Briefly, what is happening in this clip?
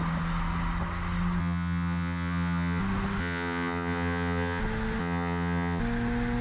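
BMW 135i's N54 twin-turbo straight-six pulling hard through a Milltek rear silencer, its exhaust note rising steadily in pitch under acceleration.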